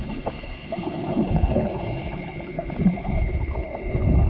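Muffled underwater sound picked up by a submerged camera: water gurgling and moving, with irregular low thumps and a faint steady high tone.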